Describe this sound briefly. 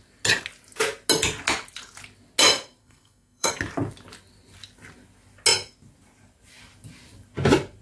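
Two metal spoons clinking and scraping against a ceramic bowl as boiled eggplant cubes are tossed with sliced onion, herbs and marinade.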